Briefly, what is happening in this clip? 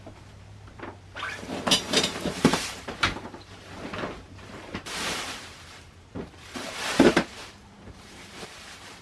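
Plastic bags rustling and clear plastic storage bins being handled, with several knocks and bumps as baby things are packed into them.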